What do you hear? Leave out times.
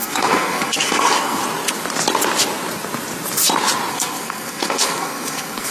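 Tennis rally.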